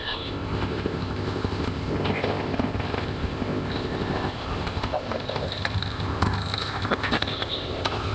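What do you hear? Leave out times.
Several motorcycle engines running close by, a steady rumble.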